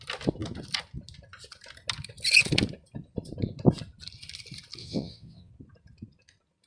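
Footsteps and light knocks on a bamboo platform's slatted deck: an irregular scatter of clicks, creaks and thuds, loudest in the middle, dying away near the end.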